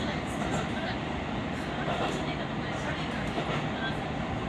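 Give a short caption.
Diesel railcar running along the JR Takayama Main Line, heard from inside the car near the front: a steady engine hum and running noise, with wheels clicking over the rail joints now and then.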